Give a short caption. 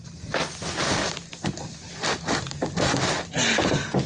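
Black metal tube chair frame being handled and its parts pushed together: irregular light clicks, knocks and rustles.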